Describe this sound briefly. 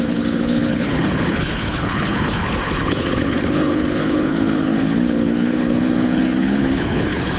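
Off-road dirt bike engine under way on a rough trail, revving in about seven throttle bursts that rise in pitch, with short let-offs between them. A steady rushing noise of wind and trail runs underneath.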